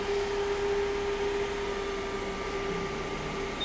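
A steady, even hum: one mid-pitched tone with a fainter higher tone above it, from electrical bench equipment, over low background noise. A tiny high blip comes near the end.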